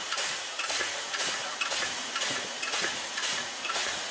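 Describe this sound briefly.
Pneumatic piston pump on a stainless-steel drum unloading station working.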